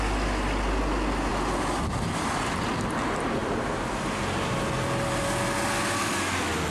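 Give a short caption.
Diesel engine of a Hino 500 container truck approaching and passing at close range.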